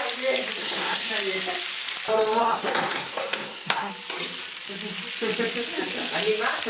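Sliced onions frying in hot oil in an aluminium kadai, sizzling steadily, with a few clinks of a steel spoon scraping them off the plate. The sizzle cuts off abruptly near the end.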